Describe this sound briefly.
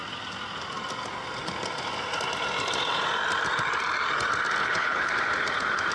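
Garden-railway model railcar train passing close by: a whine from the motor and gearing, with wheels clicking on the track.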